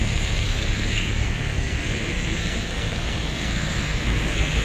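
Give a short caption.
Steady wind noise on the phone microphone over a low rumble of idling vehicles.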